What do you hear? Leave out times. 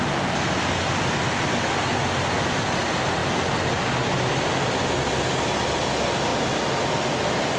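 Kiha 183 diesel multiple unit running close by.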